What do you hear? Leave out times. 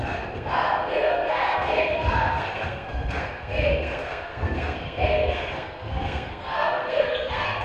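A basketball bouncing on a hardwood gym floor during play.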